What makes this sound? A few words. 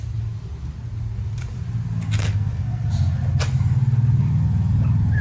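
rumble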